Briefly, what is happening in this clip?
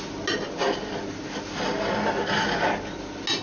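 Kitchen knife cutting through stacked yufka sheets around an upturned bowl, the blade scraping and giving sharp clicks against the tray and bowl rim.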